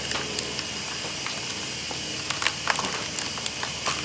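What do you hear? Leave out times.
Scattered plastic clicks and taps from a Dyson Ball Animal vacuum's cleaner head as its sole plate is pressed down and the side clip is worked into place.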